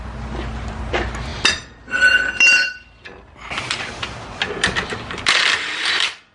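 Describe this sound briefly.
Metal clinks and knocks of a breaker bar and 32 mm impact socket being worked on a car's rear axle nut as the nut is loosened and taken off the hub.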